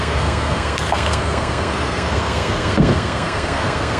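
Steady rush of water flowing below a dam, with a few faint clicks and one short knock about three seconds in.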